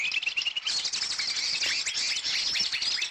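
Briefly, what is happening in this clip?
Bird-luring recording of many small birds calling at once: a dense, loud, unbroken chatter of rapid high-pitched chirps and alarm calls.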